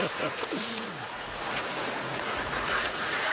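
Ice hockey arena sound during play: crowd noise that swells from about one and a half seconds in, mixed with skates on the ice. A man's voice and a short laugh come at the start.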